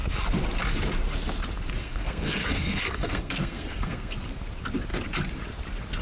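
Wind and water noise around a small aluminium boat on the open sea, with a steady low rumble on the microphone and scattered short knocks and clicks on the deck.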